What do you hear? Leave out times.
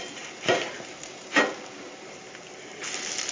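Pancakes sizzling on a hot stovetop griddle, with a plastic slotted spatula scraping and tapping against it several times as they are flipped.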